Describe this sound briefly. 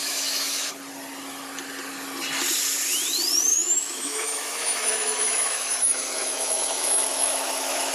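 1962 Electrolux Model C-A canister vacuum running with a steady hum, driving the air turbine of an Electrolux Turbo Rug Washer, a high-speed turbine geared down to turn the brush slowly.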